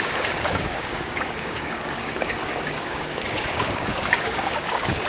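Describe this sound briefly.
Steady wash of moving water and wind.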